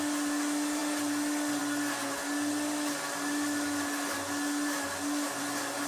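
Electric countertop blender running steadily, its motor holding one pitch with slight dips now and then as it purées sweet corn, oil and yogurt into a thick paste.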